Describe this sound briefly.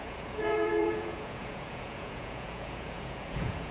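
Diesel coach engines running steadily as a coach manoeuvres.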